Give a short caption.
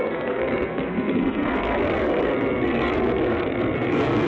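Loud, steady noise of jet aircraft engines, with slight swells in level.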